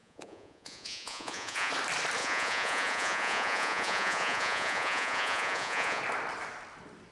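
Audience applauding: a few scattered claps at first, swelling into steady applause before two seconds in, then dying away near the end.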